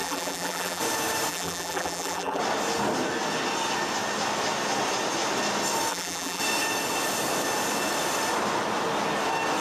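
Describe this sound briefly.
Sawmill band saw headrig running and cutting a log on its carriage: a steady metallic whine with rattling carriage and feed machinery, and a few sharp knocks along the way.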